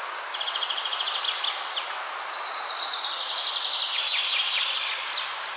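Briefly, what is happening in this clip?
Birds chirping and singing over a steady background hiss.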